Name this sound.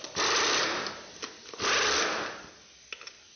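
impact wrench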